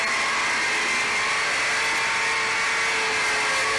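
Compact circular saw with a blade of about four inches running steadily as it cuts through wood paneling, its motor whine shifting slightly in pitch under load.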